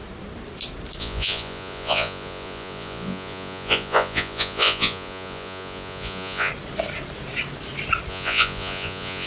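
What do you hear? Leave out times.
Red silicone spatula pressing and smearing firm cubes of unsalted butter in a glass bowl: irregular clicks, taps and soft squishes against the glass.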